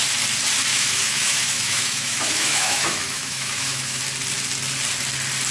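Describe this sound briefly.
Boiled noodles sizzling in oil in a nonstick frying pan while being stirred and tossed with a wooden spatula, a steady hiss with a low hum underneath.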